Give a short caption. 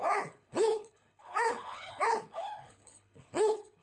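A dog barking.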